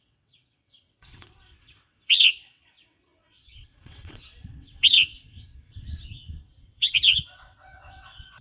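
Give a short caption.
Red-whiskered bulbul calling.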